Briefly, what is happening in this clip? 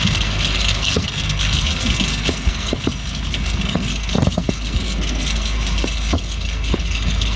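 Fireworks going off: many sharp pops and bangs at irregular intervals over a steady low rumble.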